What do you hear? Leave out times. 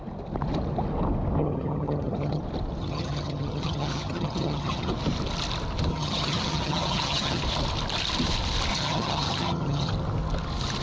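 Wind buffeting the microphone over water lapping and splashing against a kayak's hull on choppy water, with stretches of brighter splashing that come and go.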